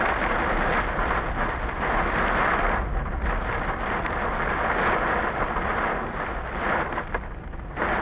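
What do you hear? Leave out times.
Hail and heavy rain drumming on a stopped car's roof and windshield, heard from inside the car.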